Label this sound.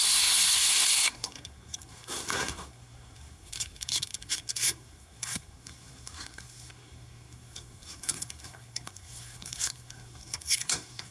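cordless drill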